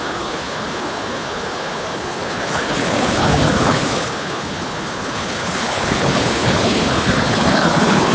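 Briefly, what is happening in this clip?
Ocean surf washing onto a beach.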